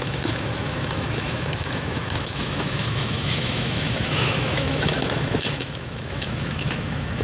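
Plastic sheeting wrapped around a wire-mesh snake trap crinkling and rustling as it is handled and pulled back over dry bamboo leaf litter, with a few sharp clicks from the mesh and dry stalks.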